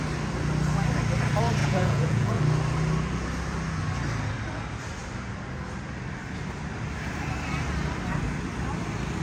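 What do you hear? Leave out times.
City street traffic, mostly motorbike engines.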